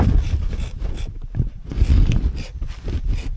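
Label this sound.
utility knife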